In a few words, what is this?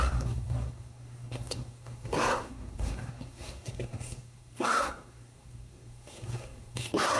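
exhalation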